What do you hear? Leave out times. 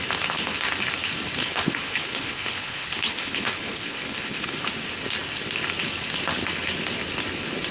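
Steaks sizzling on the grate of a charcoal grill over hot coals: a steady hiss with many small pops and crackles.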